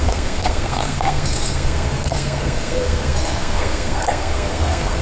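Computer mouse clicking, scattered single clicks about once a second, over a low steady hum.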